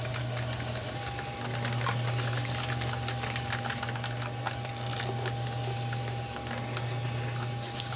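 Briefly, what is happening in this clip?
Electric potter's wheel running with a steady low motor hum while wet clay is centred by hand, with faint rubbing and a few small clicks.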